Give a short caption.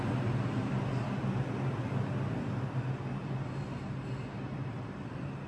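An R142 subway train pulling into the station, growing steadily louder.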